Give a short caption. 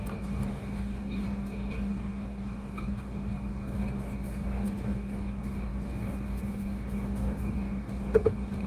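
Steady low hum with a faint high whine.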